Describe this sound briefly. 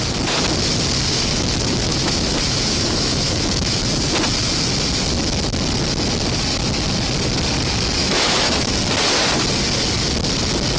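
Wind rushing over the microphone of a 2005 BMW F650CS motorcycle at steady highway speed.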